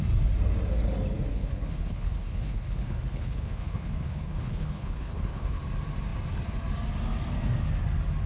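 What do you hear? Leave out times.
A car being driven on the road: the engine and tyres make a steady low rumble that swells and eases a little.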